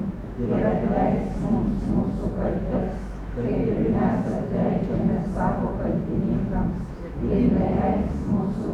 Utena, Lithuania, procession in churchyard